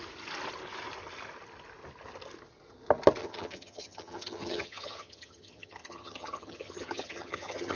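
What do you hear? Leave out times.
Water from a tap running into a metal pot of corn rice (coarse ground maize) and sloshing as the grain is washed by hand.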